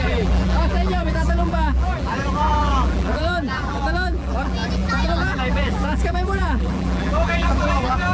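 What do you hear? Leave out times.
Engine of a motorized outrigger boat running steadily under way, a constant low drone.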